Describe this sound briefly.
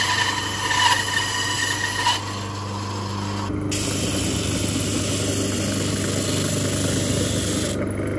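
Three power tools in turn on a hardwood board. First a bandsaw runs and cuts.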